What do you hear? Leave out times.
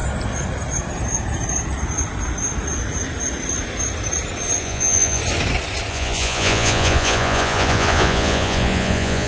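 A large motor vehicle passing.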